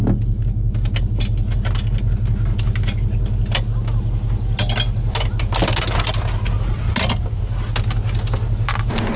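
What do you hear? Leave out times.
Pickup truck engine idling with a steady low hum.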